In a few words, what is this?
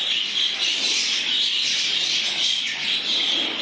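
budgerigar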